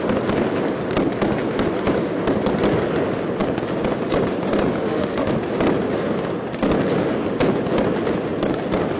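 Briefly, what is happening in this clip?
Fireworks display going off in a dense, unbroken barrage of rapid overlapping cracks and bangs over a heavy rumble.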